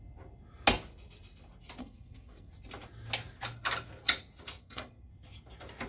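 Sharp clicks and taps of a small screwdriver working plastic wire connectors loose inside a projector's chassis as its thermal cutout wiring is unhooked: one loud click about half a second in, then a quick run of clicks a couple of seconds later.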